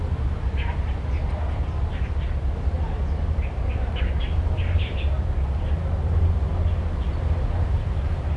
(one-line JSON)
{"title": "山豬溝, Hsiao Liouciou Island - In the woods and caves", "date": "2014-11-01 11:58:00", "description": "Tourists, Sound of the waves, Birds singing, In the woods and caves\nZoom H2n MS +XY", "latitude": "22.34", "longitude": "120.36", "altitude": "10", "timezone": "Asia/Taipei"}